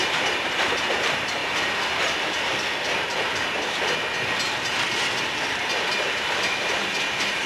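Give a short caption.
A freight train of covered hopper cars rolling past close by: steady wheel-on-rail noise.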